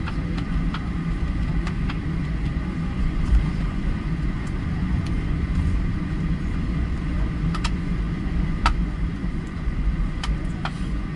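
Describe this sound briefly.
Cabin noise of a Boeing 737 with its jet engines at low power: a steady low rumble with a constant hum.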